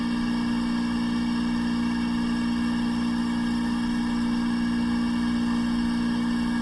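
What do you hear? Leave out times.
Vacuum pump motor running with a steady, even hum and a constant low drone, left on after the vacuum has been broken on the investment.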